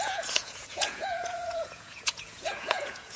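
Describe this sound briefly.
People eating rice and soup with spoons: spoons clicking against the plates, with mouth noises of chewing and sipping.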